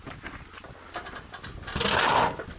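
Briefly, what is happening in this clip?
Knocks and scrapes of someone climbing wooden scaffolding.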